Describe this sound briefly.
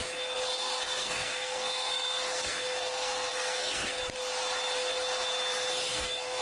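Revlon One-Step hot air brush running.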